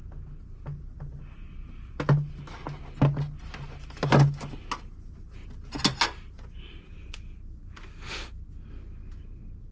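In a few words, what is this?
car parts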